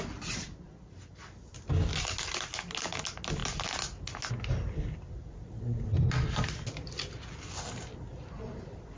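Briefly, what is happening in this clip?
Close handling sounds.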